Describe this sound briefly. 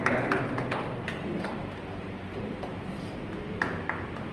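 Audience applause.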